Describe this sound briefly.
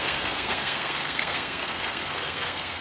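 Rock and sand clattering into the steel beds of dump trucks as hydraulic excavators, one a Sany, empty their buckets, over the steady low running of diesel engines.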